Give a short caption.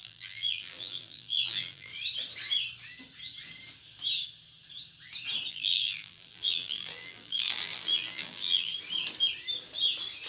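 Caged domestic canaries chirping and singing, a continuous run of short, high, quick notes.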